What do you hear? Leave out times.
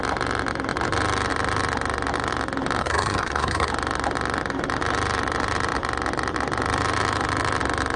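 Big cold diesel engine running through a tall upright exhaust stack, warming up after a cold start.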